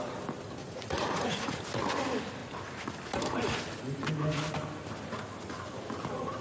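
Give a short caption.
Tennis rally on a clay court.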